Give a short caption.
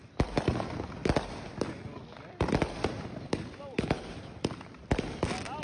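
Aerial fireworks going off in quick succession, with many sharp bangs and crackles overlapping throughout.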